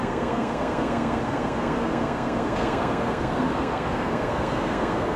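Steady hum and noise of a Shinkansen platform, with a faint steady low tone, from an N700A Shinkansen train standing at the platform.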